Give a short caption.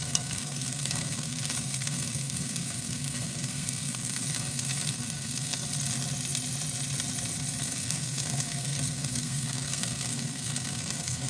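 Lamb shish kebabs sizzling under a hot oven grill, a dense fine crackle, with a steady low hum underneath.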